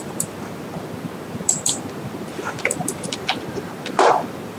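Scattered clicks of a computer mouse and keyboard, a few sharp ticks with a small flurry around two and a half seconds in and one louder, heavier click about three and a half seconds in.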